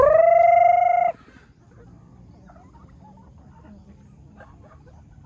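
Rooster crowing once: a single call that rises at the start and is then held steady for about a second, stopping abruptly. Faint clucking from the flock follows.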